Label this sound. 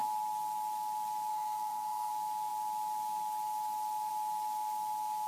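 EAS alert tones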